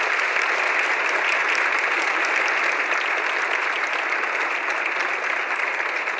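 Large audience applauding steadily after a speech, a dense clapping heard on an old long-playing record.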